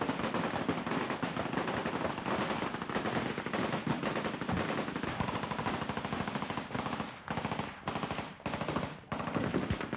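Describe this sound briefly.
Automatic weapons fire in long, rapid bursts.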